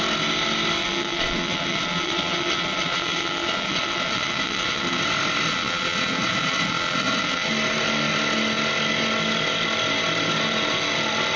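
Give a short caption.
Milling machine running steadily with its cutter milling metal knife bolsters, a continuous motor and spindle whine with a high cutting tone.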